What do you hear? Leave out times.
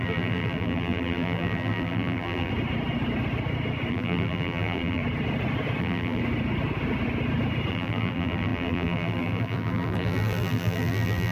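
Steady machinery drone in a ship's engine room.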